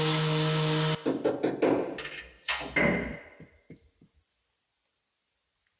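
Angle grinder with a flap disc running against a sheet-metal panel for about a second, then cutting off, followed by a string of knocks and thuds that die away about three and a half seconds in.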